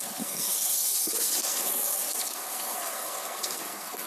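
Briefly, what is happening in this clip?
Water from a garden-hose spray gun hissing onto a caravan's side wall and trickling down the panel.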